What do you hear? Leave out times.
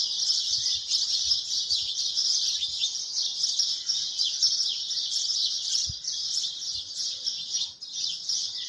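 A steady, dense high-pitched chirping chorus in the background that runs on without a break.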